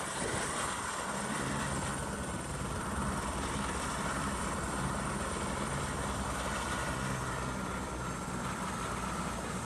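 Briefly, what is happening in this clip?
Light single-engine helicopter running close by.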